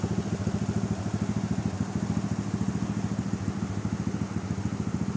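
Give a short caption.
A motorcycle engine running at a steady pitch, over a steady rushing noise.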